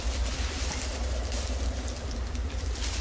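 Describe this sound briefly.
Soft plastic rustling and handling noises, short and irregular, over a steady low hum.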